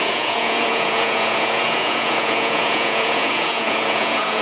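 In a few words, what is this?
blender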